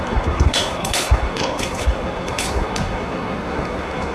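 King crab and crayfish shells cracking and snapping as they are pulled apart by hand for eating: a run of about seven short, sharp cracks spread over the seconds, the loudest near the start and one near the end.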